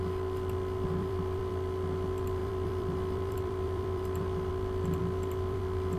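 Computer mouse button clicks, faint and sharp, coming every second or so and often in close pairs, over a steady low electrical hum.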